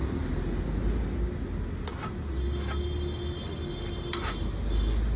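Steady low rumble of roadside traffic and wind, with two sharp clicks about two seconds apart.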